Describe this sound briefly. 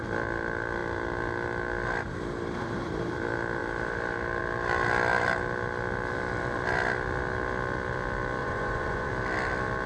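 Bajaj Dominar 400's single-cylinder engine running hard at highway speed, around 140 km/h, under heavy wind rush on the camera microphone.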